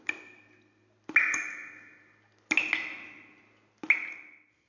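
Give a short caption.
A series of about six sharp plinks, each ringing briefly and fading.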